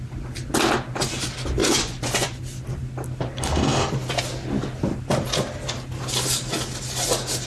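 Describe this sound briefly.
Handling sounds of objects on a desk close to the microphone: a scatter of light clicks and rustles.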